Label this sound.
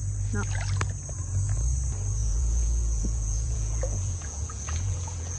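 water splashing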